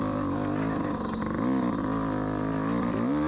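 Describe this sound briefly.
Yamaha YZ250X two-stroke dirt bike engine revving up and down continuously under load on a steep, rough uphill trail, heard from on the bike.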